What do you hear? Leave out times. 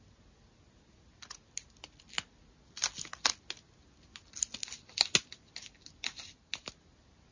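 Strip of thin plastic bags of square resin drills being handled: scattered clicks and short bursts of crinkling plastic.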